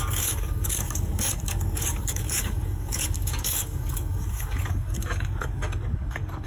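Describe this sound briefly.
A log truck's diesel engine idling steadily.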